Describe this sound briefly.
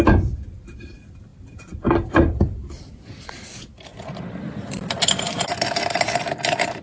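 Metal engine crankcase and parts being handled and fitted together on a wooden workbench: scattered sharp knocks and clunks.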